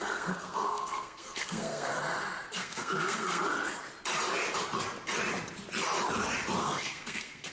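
Six unaccompanied voices in a contemporary vocal piece, making noisy, hissing and rasping vocal sounds rather than sung pitches. A sudden loud rush of noise comes about halfway through.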